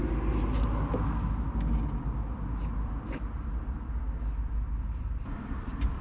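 An aerosol spray-paint can giving a few short hisses as a little paint is dabbed onto a freshly drilled steel bolt hole, over a steady low rumble.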